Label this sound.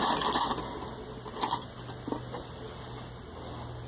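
sewing machine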